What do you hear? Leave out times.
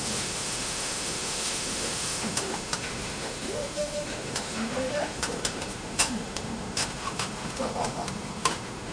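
Yakisoba noodles and okonomiyaki sizzling on a hot iron teppan griddle.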